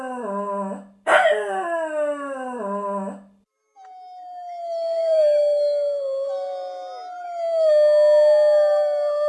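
Canine howling: two short howls that start high and fall steeply in pitch, then, after a short pause, a long held howl with a second howl overlapping it. Both trail off just before the end.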